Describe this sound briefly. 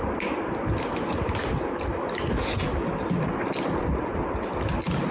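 Close-up chewing of fried chicken, wet and squishy, with many small sharp clicks, while fingers pick at the chicken on its crinkly paper wrapper.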